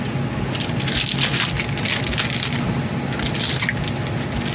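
Foil hop-pellet bag crinkling in bursts as it is handled and hop pellets are poured from it, over a steady low hum.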